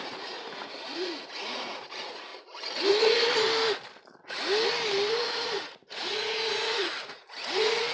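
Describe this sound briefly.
Kyosho Blizzard RC snow tracker's two brushed Traxxas Titan 380 electric motors and gearing whining in short throttle bursts, the pitch rising and falling with each burst, with brief pauses between.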